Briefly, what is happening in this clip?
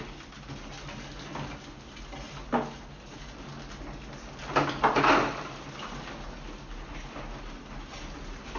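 Rats scrambling on a wire-mesh-lidded glass tank trap: scattered clicks and light rattles of claws on the mesh and glass.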